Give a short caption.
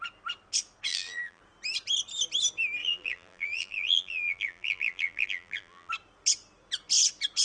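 Oriental magpie-robin (kacer) singing without let-up: a rapid, varied run of chirps, trills and gliding whistles with only short pauses.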